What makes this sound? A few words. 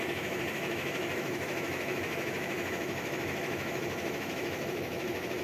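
locomotive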